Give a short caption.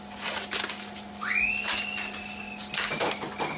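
Frozen, plastic-wrapped meat packages being shifted and stacked in a chest freezer: crinkling plastic and hard knocks of frozen packs against each other and the basket, over a steady low hum.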